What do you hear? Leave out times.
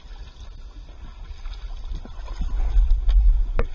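Kayak paddles dipping and splashing in river water, over a low rumble.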